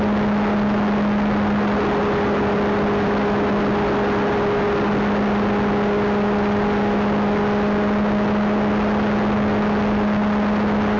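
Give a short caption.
Loud rushing noise from the propeller of a depron Piper J3 RC model plane, heard from right behind the propeller.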